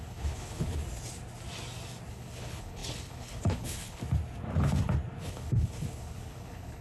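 Hands working inside the front of a carbon-fibre Ritchey-Chrétien telescope tube to take out the front baffle section: a short run of knocks and taps in the second half, one of them sharper than the rest.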